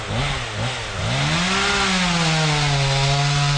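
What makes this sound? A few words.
chainsaw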